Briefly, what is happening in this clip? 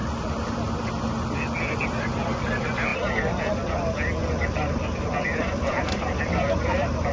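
A vehicle engine idles steadily.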